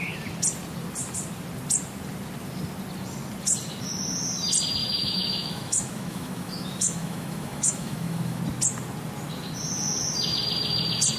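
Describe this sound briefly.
A songbird calling: many short, sharp, high chirps.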